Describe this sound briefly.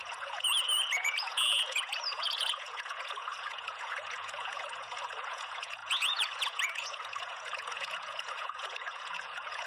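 Steady running water, like a trickling stream or small cascade.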